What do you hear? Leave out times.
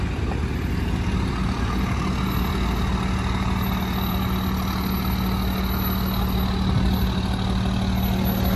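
Pickup and hauler trucks towing race boats on trailers, their engines running in a steady drone.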